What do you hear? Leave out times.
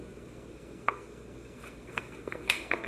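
A fork scraping and tapping pieces of cooked chicken out of a pouch onto a tortilla.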